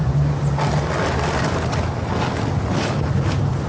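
Rustling and handling of gear as a fabric backpack is rummaged through, in a few short scuffling spells over a low steady hum.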